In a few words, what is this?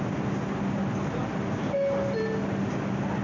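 subway train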